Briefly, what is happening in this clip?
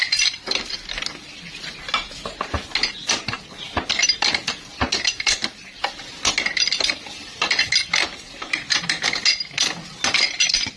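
Pipe wrench working on a length of steel water pipe and its fitting.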